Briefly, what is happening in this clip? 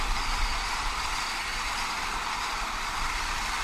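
A consumer ground fountain firework (the 'Eye Poppin' gold and red glitter fountain) burning with a steady, spraying hiss that starts as it catches, over a low rumble underneath.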